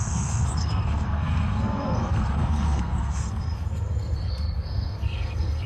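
Outdoor ambience: a steady low wind rumble on the microphone, with a few faint bird chirps.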